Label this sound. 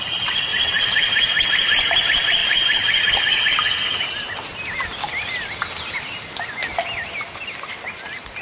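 birds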